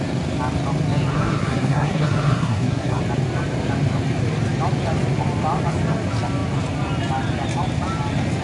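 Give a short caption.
Motorbike and scooter traffic running steadily, with many people talking at once in the background.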